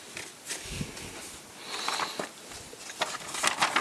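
Soft rustling of paper being handled and tucked in as tinder around firewood kindling, growing into louder paper crinkling near the end.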